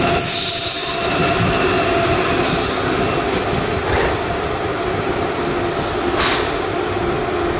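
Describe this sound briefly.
ICE high-speed train running slowly round a curved station track: its wheels squeal on the curve, a few steady high tones over a loud rolling rumble.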